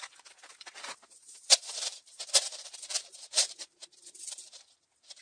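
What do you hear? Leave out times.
Gold bead garland clicking and rattling and artificial tree branches rustling as the strand is handled and draped over the tree, with irregular sharp clicks.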